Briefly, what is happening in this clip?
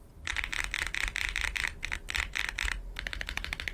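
Typing on a PE-foam-modded Kbdfans Anode aluminium o-ring-mounted mechanical keyboard. It has lubed Darling Frankenswitches (Kailh Pro Burgundy stems in Gazzew Bobagum housings, 62 g springs) and GMK Darling keycaps.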